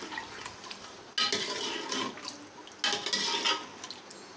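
A metal ladle stirring meat and potatoes in gravy in a metal pressure cooker pot, scraping against the pot. There are light scrapes at first, then two loud strokes about a second and a half apart.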